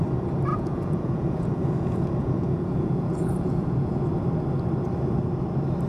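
Steady drone of an airliner's engines and rushing air, heard inside the passenger cabin.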